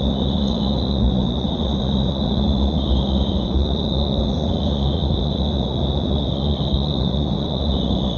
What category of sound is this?
Soundscapes > Nature